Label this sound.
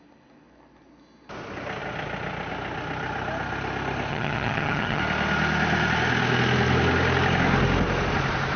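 jeep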